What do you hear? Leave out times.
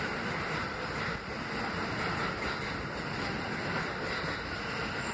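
Kawasaki R160B subway train pulling into the station and running past along the platform: a steady noise of wheels on the rails, with faint clicks.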